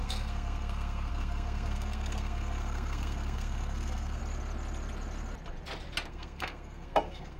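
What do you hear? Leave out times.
Diesel truck engine idling with a steady, even rumble.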